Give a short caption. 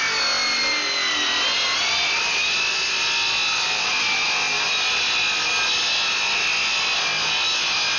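Ryobi brushless cordless circular saw cutting through an old painted door: a steady high whine with the rasp of the blade in the wood.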